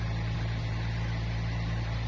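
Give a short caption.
Motorboat engine running steadily at cruising speed, a constant deep drone over the rush of water past the hull.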